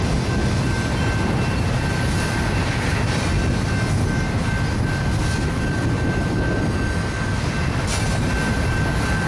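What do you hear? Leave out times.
Double-stack container train rolling past: a heavy, steady rumble of wheels on rail, with a thin high wheel squeal held throughout and scattered clicks.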